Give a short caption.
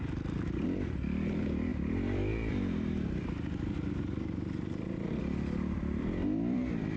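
Kawasaki 250F motocross bike's single-cylinder four-stroke engine, heard on board, revving up and down over and over as it is ridden around a dirt track.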